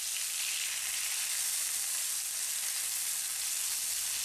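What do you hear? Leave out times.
Boiled potatoes browning in hot oil on a flat griddle: a steady sizzle, with the scrape of a metal utensil against the griddle as they are turned.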